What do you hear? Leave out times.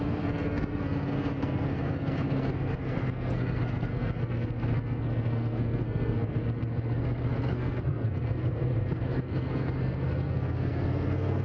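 Spec Sportsman dirt-track race car's engine running, heard from inside the cockpit, its pitch shifting up and down several times as the throttle is worked around the track.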